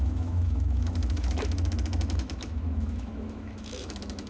GHOST SHIP AMBIENCE
GHOST SHIP ATMOSPHERE
Deck of a ship on the high seas with ghostly sounds and rustling cables.
AMBIENTE DE BARCO FANTASMA
Cubierta de un barco en alta mar con sonidos fantasmales y crujidos de cables.
boat, creepy, ghost, nightmare, phantom, pirate, Ship, sinister, spectre, terrifying